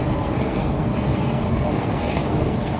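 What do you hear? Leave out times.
Steady cabin hum inside a stationary E2 series Shinkansen car standing at a station platform, with scattered faint clicks.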